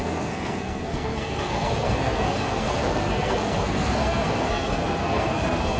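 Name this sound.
train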